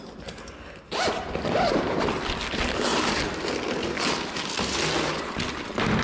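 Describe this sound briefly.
A zipper being pulled in several short scraping strokes, with a few knocks in between.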